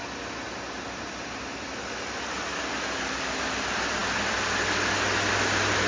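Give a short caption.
Ikegai TU-30LL CNC lathe's 30 hp gearbox spindle running at speed with its 15-inch chuck spinning: a steady mechanical whir over a low hum.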